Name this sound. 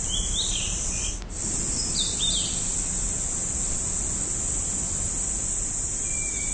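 insects and birds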